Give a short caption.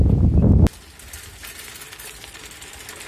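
Bicycle ridden over a gravelly dirt track, with faint rattles and clicks from the bike and tyres, and wind buffeting the microphone.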